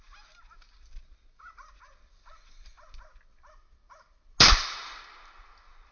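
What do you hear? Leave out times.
Russian-European laikas barking steadily at a distance, baying a moose. Two loud gunshots from a hunting gun.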